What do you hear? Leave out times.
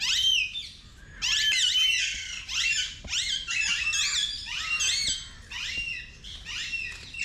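Many birds chirping and calling at once, in dense bursts of quick whistled and squawking notes with quieter stretches between.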